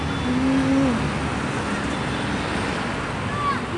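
Steady hum of road traffic from the nearby street, with faint distant voices now and then.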